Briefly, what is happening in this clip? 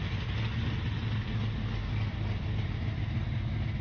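Car engine idling and running at low speed, its low, steady note growing slowly louder as the car comes closer.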